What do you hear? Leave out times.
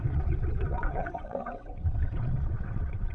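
A scuba diver breathing through a regulator underwater.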